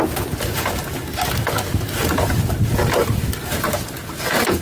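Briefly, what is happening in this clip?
Irregular knocks and rustling over a steady low rumble as a sinking gill net is hauled in by hand.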